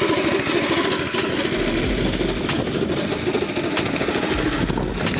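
Go kart's Predator 212cc single-cylinder OHV four-stroke engine running steadily as the kart drives along the street.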